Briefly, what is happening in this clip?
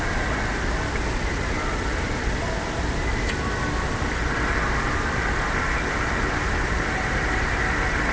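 Steady hum and hiss of indoor ice-rink ambience, with a low rumble and no distinct puck, stick or skate sounds standing out.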